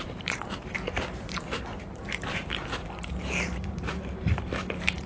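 Close-miked chewing of a mouthful of food, with frequent small mouth clicks throughout.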